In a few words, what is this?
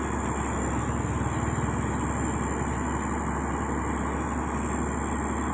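construction machine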